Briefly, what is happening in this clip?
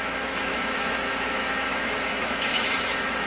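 Everlast PowerPro 205s TIG welder running with a steady hum right after an aluminum weld.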